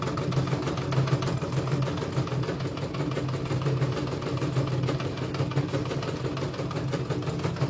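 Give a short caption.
CNY portable embroidery machine stitching steadily at working speed: a fast, even clatter of needle strokes over a steady motor hum, on a test run after cleaning and servicing.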